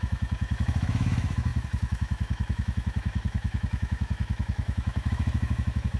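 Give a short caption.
Royal Enfield Himalayan's 411 cc single-cylinder engine running at low revs.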